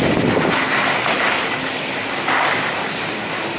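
Skis sliding and scraping over packed snow, with wind rushing on the microphone; a short, louder hiss comes about two and a half seconds in.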